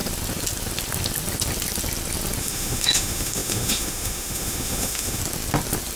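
Pork belly sizzling on an electric grill pan: a steady hiss with scattered small pops of fat. A sharp click about two and a half seconds in, and a knock near the end.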